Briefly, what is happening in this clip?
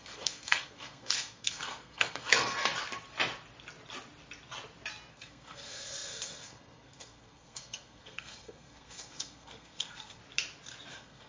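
Close-miked eating sounds: chewing and crunching with many short sharp clicks and cracks as snow crab legs and lobster shell are broken and picked apart.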